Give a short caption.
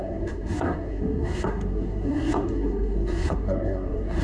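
Chef's knife slicing a red onion on a wooden cutting board.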